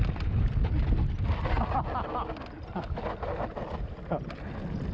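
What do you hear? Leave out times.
Wind buffeting the microphone and a mountain bike's tyres rolling over a bumpy dirt trail during a fast downhill run, with the bike rattling.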